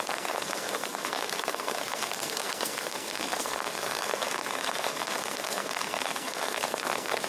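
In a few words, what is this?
rain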